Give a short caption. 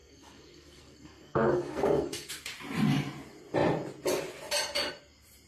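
Water splashing and sloshing in a plastic basin as baby monkeys move about in it, with clattering knocks against the tub.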